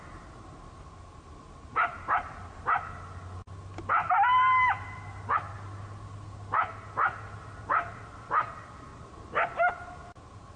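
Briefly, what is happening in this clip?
A dog barking in short, sharp, high yaps, one or two at a time.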